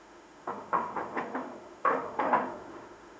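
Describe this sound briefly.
A run of knocks and clunks, each with a short ringing tail, as a cast-metal bandsaw wheel fitted with a rubber tire is handled and fitted back onto the saw.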